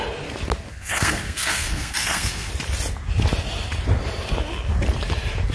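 Footsteps on a concrete driveway, with one sharp click near the start.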